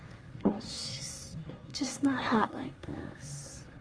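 A person whispering softly in short phrases, with breathy hisses between a few briefly voiced words.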